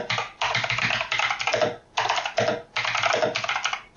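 Typing on a computer keyboard: quick runs of keystrokes with brief pauses, about two seconds in and again near the end.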